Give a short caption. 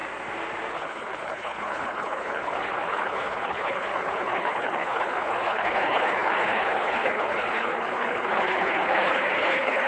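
Gamma Goat six-wheel-drive ambulance driving on a gravel track, its Detroit Diesel two-stroke engine running under load with tyre and gravel noise.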